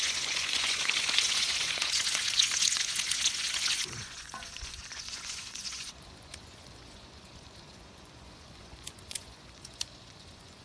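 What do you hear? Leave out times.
Bluegill frying in a small cast iron skillet over wood coals.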